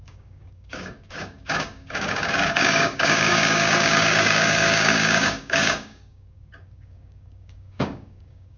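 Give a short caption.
Cordless power tool spinning the threaded rod of a pulley-spreading tool to open a CVT pulley so the drive belt can be slid on. It runs in a few short blips.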